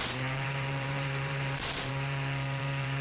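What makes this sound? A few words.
RC paramotor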